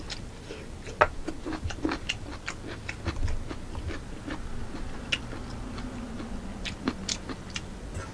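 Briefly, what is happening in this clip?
Close-up eating sounds from someone eating black-bean noodles (jjajangmyeon): chewing and wet mouth clicks and smacks, with sharp clicks of a spoon and chopsticks against the bowls. The clicks come irregularly throughout.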